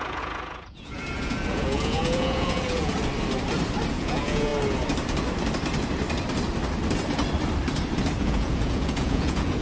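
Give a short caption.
Small electric motor of a toy vehicle whining steadily.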